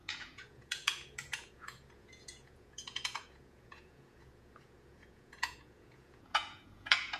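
Light metallic clicks and clinks of a T-handle 3 mm Allen key turning bolts in a metal tail-tidy bracket, coming in small scattered groups with a louder cluster near the end.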